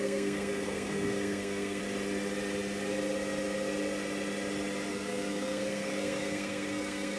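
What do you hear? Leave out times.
Washing machine with its drum spinning.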